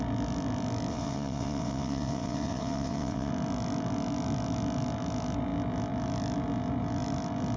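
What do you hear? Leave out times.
Steady electric hum of the PowerFlea prototype paddle stirrer's motor running at speed, emulsifying olive oil and water in the flask.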